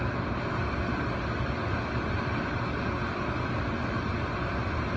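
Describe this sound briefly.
A torch flame playing on a glass bottle inside a microwave oven, with a steady hum.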